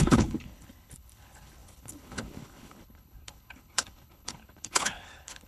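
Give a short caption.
Handling noises inside a car cabin as a man works at the steering column and dashboard: a string of irregular thunks, clicks and rustles, with a few louder knocks.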